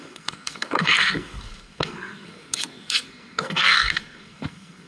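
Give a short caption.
Metal ladle scraping and clinking against a cooking pan while noodles are stirred, in irregular bursts of scrapes and sharp knocks.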